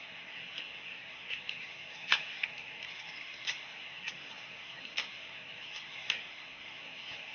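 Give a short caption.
Dry onion skin crackling and tearing as it is peeled by hand.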